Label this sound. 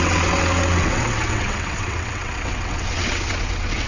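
backhoe loader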